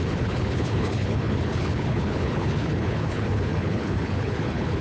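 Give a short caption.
Covered hopper cars of a slow-rolling CSX freight train passing close by, their wheels making a steady noise on the rails.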